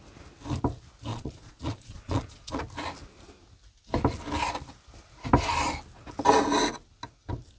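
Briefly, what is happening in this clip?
Kitchen knife slicing raw beef on a wooden cutting board: irregular sawing strokes through the meat and sharp taps of the blade on the board.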